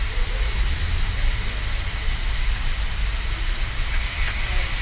Ave., Seattle, WA, USA - Living History (Underground Tour 6)
Hissing from old pipeworks and valves, still operational. "Bill Speidel's Underground Tour" with tour guide Patti A. Stereo mic (Audio-Technica, AT-822), recorded via Sony MD (MZ-NF810).
12 November 2014, ~12:00